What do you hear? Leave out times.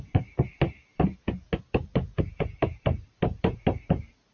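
A nearly empty plastic bottle of craft black acrylic paint being knocked and shaken upside down against the work surface to get the last paint out.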